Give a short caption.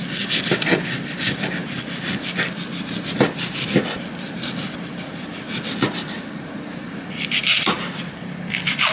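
Kitchen preparation sounds: hot water poured from an electric kettle into a glass measuring cup.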